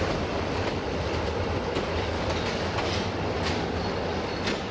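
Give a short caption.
CFR 060-DA (LDE2100) diesel-electric locomotive passing by.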